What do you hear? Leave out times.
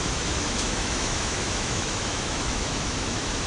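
Fast-flowing stream rushing steadily, an even hiss with a strong low rumble.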